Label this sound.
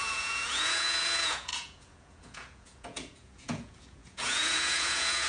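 cordless screwdriver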